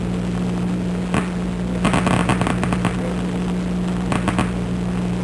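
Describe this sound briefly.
Action potentials from a single simple cell in the primary visual cortex (V1), amplified and played through a loudspeaker.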